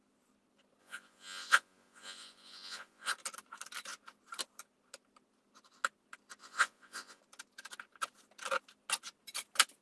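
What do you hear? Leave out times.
Hand tools being handled on a plastic cutting board: a steel ruler, a small blade and a marker click and knock as they are picked up and laid down, with short scrapes in between.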